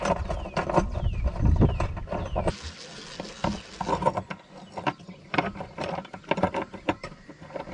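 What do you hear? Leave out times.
A DeWalt cordless drill running in short bursts, driving screws into a wooden box.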